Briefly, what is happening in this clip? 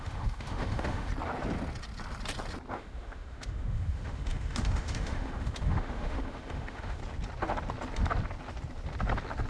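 Full-suspension mountain bike ridden fast down a rough, rocky dirt trail: tyres crunching over rocks and roots, with constant rattles and knocks from the bike and a heavy rumble on the body-mounted action camera's microphone.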